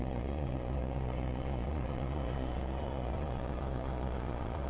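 Bulldozer's diesel engine running steadily with a deep low hum, heard from inside the machine's cab.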